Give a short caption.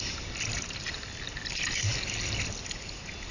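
Sea kayak paddle strokes.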